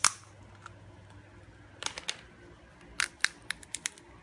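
Hartley walnut shell cracking in a hand-held metal nutcracker: two sharp cracks just after the start, then a scatter of snaps and clicks as the cracked shell is broken apart by hand.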